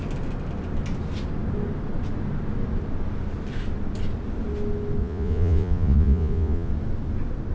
room, Novigrad, Croatia - wind instrument
room as wind instrument, with my soft contribution while opening/closing the doors, steps and thunder
12 September 2012